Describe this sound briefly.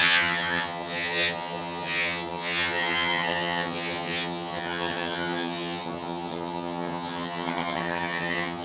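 Remote-control toy car's small electric motor whirring in many short throttle bursts, its pitch rising and falling, with its attached paintbrushes scraping over canvas.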